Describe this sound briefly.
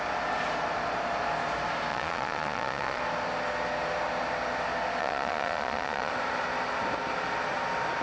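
Scania K230UB bus's rear-mounted five-cylinder diesel engine running steadily under way, with road and tyre noise, heard from inside the saloon.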